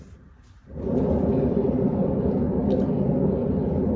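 Canvas spinner turning a large poured painting in a short spin: a steady rumble starts about a second in and runs for about three seconds.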